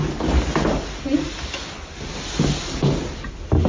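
A few faint clicks and knocks from a room door being unlocked with a key and pushed open.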